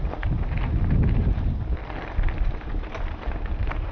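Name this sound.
wind noise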